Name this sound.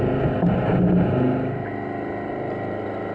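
boat engine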